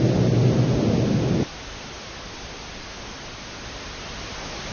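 Loud low rumbling drone that cuts off abruptly about one and a half seconds in, leaving a steady hiss that slowly grows louder.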